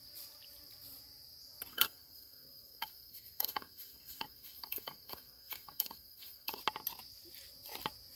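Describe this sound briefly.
Steady high-pitched drone of insects.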